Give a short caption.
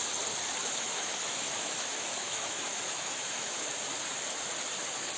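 Shallow mountain stream running over rocks in small cascades: a steady, even rush of water.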